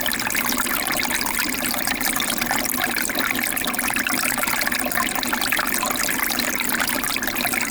Source-Seine, France - Seine stream
The Seine river is 777,6 km long. This is here the sound of the countless streamlets which nourish the river. Here water is flowing from sedge in a thicket.
29 July